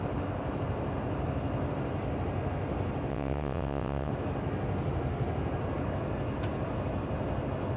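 Steady drone of a semi-truck's engine and tyres, heard from inside the cab while cruising at highway speed.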